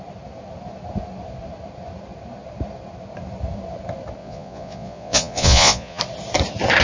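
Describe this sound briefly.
Mostly quiet room tone with a faint steady hum and a few soft clicks.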